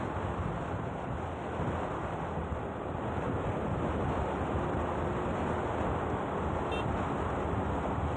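Wind rushing over the microphone of a moving scooter, a steady loud roar with road noise mixed in, growing a little louder about two and a half seconds in.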